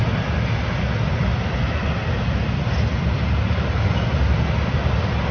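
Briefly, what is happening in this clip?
Ludmilla heavy diesel locomotive running as it approaches and passes.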